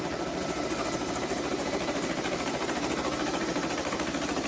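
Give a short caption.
Kamov Ka-32A11BC coaxial-rotor helicopter hovering, its rotors and twin turboshaft engines running steadily, with a faint constant whine.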